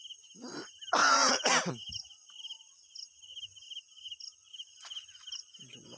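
A person coughs loudly, a harsh cough in two quick bursts about a second in, with a short throaty sound just before it and another near the end. Behind it, insects keep up a steady pulsing chirp.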